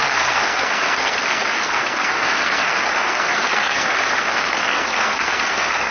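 A large audience applauding in an auditorium: steady clapping that begins all at once and starts to die away near the end.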